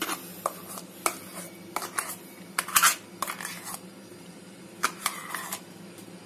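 Ground urad dal batter being scraped and tapped out of a steel mixer-grinder jar into a steel bowl: irregular metal clicks and short scrapes, the loudest cluster about three seconds in.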